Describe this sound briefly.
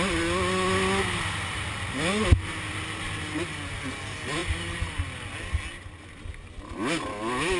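Two-stroke motocross bike engine ridden hard, its pitch repeatedly climbing as the throttle is held open and dropping at each shift or roll-off.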